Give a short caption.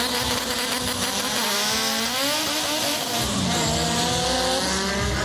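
Drag cars, one a Honda Civic coupe, launching and accelerating hard down the strip.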